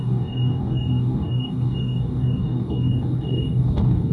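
A Sydney Trains double-deck electric train sounds its door-closing warning as a run of high, even beeps, about two a second. The beeping stops and the doors shut with a sharp thud about four seconds in, over the train's steady low hum.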